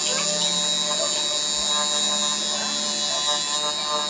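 Tattoo machine running with a steady electric buzz.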